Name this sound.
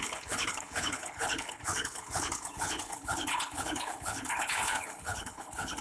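diesel engine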